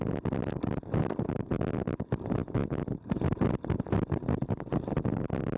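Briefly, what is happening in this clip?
Bicycle rolling fast down a rough dirt and gravel road: a continual rattle and knocking from the bike and its mounted action camera jolting over the ruts and stones, over a rumble of tyres on gravel.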